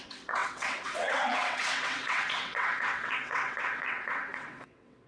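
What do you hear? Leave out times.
A small group of people clapping.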